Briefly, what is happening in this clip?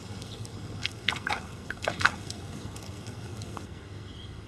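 Water splashing and sloshing in short, irregular bursts, several times, in shallow water among reeds.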